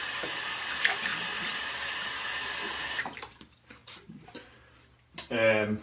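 Tap running steadily into a sink, then shut off abruptly about three seconds in, followed by a few light knocks.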